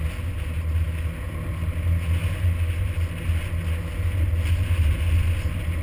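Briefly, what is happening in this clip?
Toyota Hilux driving along a rough gravel track: a steady low engine and road rumble, with tyre and suspension noise from the stony surface.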